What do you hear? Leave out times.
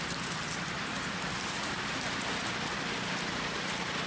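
Steady outdoor background noise.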